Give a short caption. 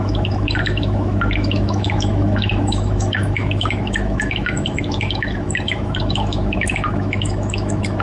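Underwater reef ambience: a dense, irregular crackle of sharp clicks and pops over a steady low hum.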